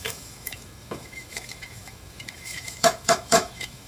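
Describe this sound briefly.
A plastic cup being tapped and scraped out against a plastic tub.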